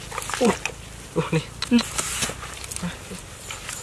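Several short vocal sounds, the first and loudest falling in pitch, with scrapes and knocks of a metal bar digging into dry, cracked mud.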